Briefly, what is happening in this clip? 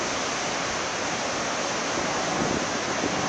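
Flash-flood torrent of muddy water rushing past, a steady loud rush of water.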